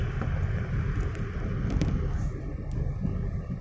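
Steady low rumble of road and wind noise from a moving vehicle, heard from on board, with a few faint clicks.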